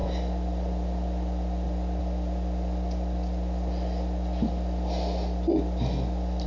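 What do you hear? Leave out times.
Steady low electrical hum, with two brief short sounds.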